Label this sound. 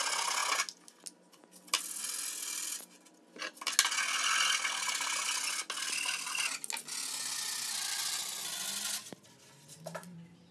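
file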